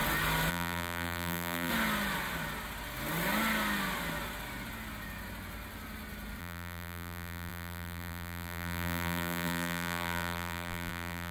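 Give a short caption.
2006 Ford F-150 pickup's gasoline engine idling steadily under an open hood.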